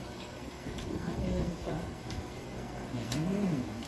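Indistinct voices talking quietly, over a low steady hum, with a couple of faint short clicks.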